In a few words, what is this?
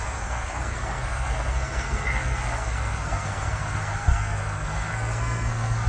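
stream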